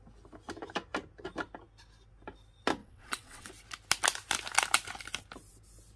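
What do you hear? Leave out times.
Sticker backing and protective plastic film being peeled from a plastic toy make-up suitcase, in a run of short ripping peels.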